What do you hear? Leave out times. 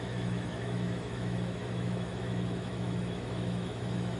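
Steady low hum of a rolled-ice-cream cold-plate machine's refrigeration unit.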